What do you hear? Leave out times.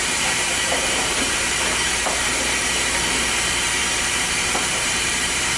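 Kitchen tap running steadily into a sink while potatoes are washed under it.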